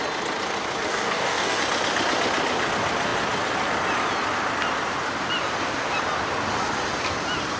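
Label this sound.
road traffic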